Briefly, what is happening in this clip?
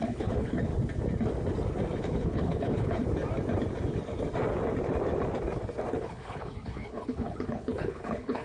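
Indistinct voices of several people talking as they walk, over a steady low rumble.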